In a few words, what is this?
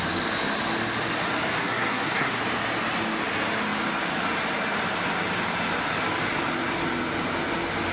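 diesel train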